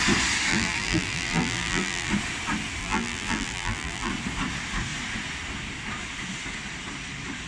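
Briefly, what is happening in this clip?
LNER B12/3 steam locomotive 8572 pulling away: steam hissing.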